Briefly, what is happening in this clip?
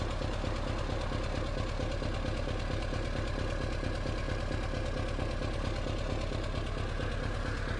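Scania 164L 580's V8 diesel engine idling steadily through open straight-through exhaust pipes, a deep, even pulsing run.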